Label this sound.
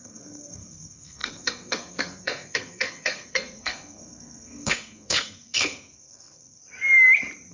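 parakeet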